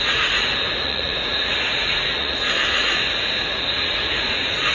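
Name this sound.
hiss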